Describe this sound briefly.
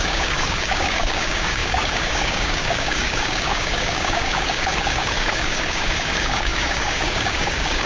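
A small stream running steadily, with insects trilling continuously in a fast, even pulse high above the water sound.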